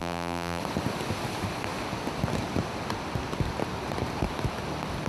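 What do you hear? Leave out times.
Steady rain pattering.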